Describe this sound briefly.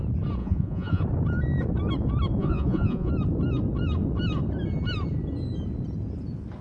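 A flock of birds calling in flight.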